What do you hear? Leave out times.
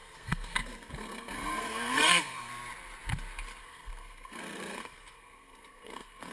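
Enduro dirt bike engine revving, its pitch rising and falling again and again as the throttle is worked, with a few knocks and rattles.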